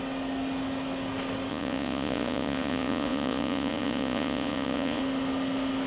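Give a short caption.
Daewoo Puma 200LMSA CNC turning center running under power while its main spindle is put through a C-axis check.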